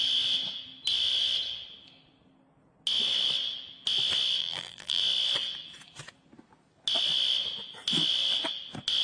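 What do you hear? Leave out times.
Smoke alarm sounding in the three-beep evacuation pattern: three loud, high beeps.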